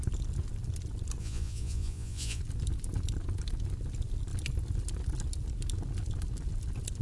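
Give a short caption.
Split wood logs burning in a fireplace: a steady low rush of flames with frequent sharp crackles and pops.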